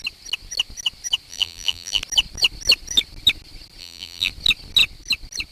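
Booted eagles calling at the nest: a rapid series of short, high, downward-slurred chirps, about four a second, with a brief pause about two-thirds of the way through.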